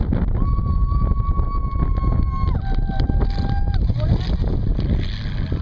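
Demolition derby car engines and wind rumbling on the microphone. A steady pitched tone starts about half a second in and holds for about two seconds, then steps down to a lower two-note tone for about another second.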